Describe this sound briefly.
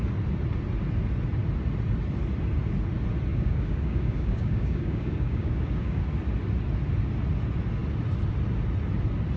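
Steady low rumble of airliner cabin noise on final approach, from the jet engines and the airflow over the fuselage.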